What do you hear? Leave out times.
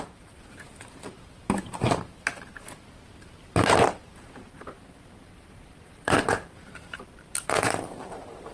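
Hands handling a hard plastic bottle cap and setting it against a plastic tube on a Lego stand: a handful of short bursts of plastic clicking and rubbing, separated by pauses.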